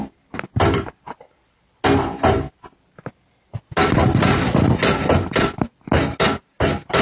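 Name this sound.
window blinds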